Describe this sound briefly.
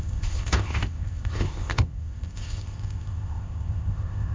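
Honda Freed's 1.5-litre L15B inline-four petrol engine idling, a steady low hum heard inside the cabin.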